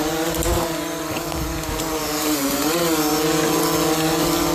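Quadcopter drone's propellers and motors humming steadily, with the pitch dipping and rising once about three seconds in as the drone flies low between the trees.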